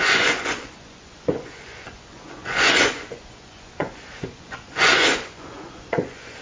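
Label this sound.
hand plane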